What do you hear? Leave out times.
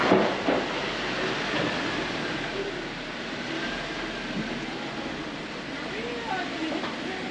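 Lifted Jeep Wrangler Rubicon crawling slowly through a rock mine tunnel: a steady engine drone and rumble of tyres on the rocky floor, closed in by the tunnel walls, with a few brief sharper sounds along the way.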